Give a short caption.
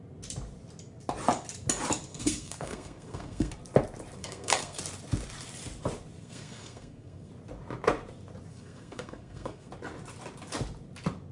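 Plastic shrink wrap, cardboard and foil card packs crinkling, rustling and tearing as a sealed hobby box of trading cards is unwrapped, opened and its packs pulled out and torn open.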